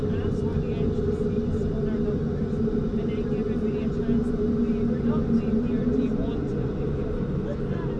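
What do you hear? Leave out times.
Saab 340B's General Electric CT7 turboprop engines running steadily on the ground after startup, heard from inside the cabin as a loud, even droning hum.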